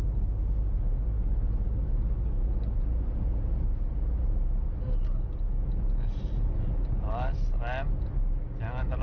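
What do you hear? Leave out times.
In-cabin sound of a 2014 Suzuki Karimun Wagon R with its small three-cylinder engine cruising at about 100 km/h in fifth gear: a steady low drone of engine, tyres and wind. Talking comes over it at intervals.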